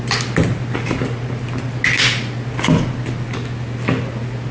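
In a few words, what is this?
slime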